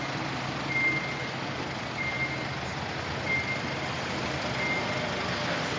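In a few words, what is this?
reversing alarm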